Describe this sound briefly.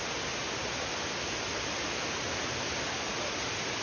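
Steady rushing of a rain-swollen brook in flood.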